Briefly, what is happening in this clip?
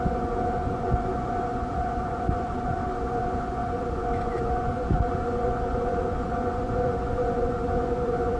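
Japanese railway level-crossing alarm sounding steadily on two tones, warning of an approaching train. A couple of brief knocks.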